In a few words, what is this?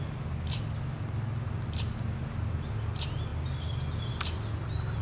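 rodent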